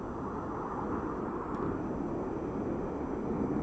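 Jet engines of a formation of BAE Hawk jets from a display team flying overhead: a steady, deafening rush of jet noise that grows slightly louder as the aircraft pass.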